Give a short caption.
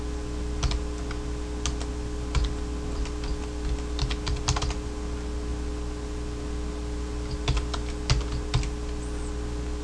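Typing on a computer keyboard: irregular key clicks, with short pauses, over a steady low electrical hum.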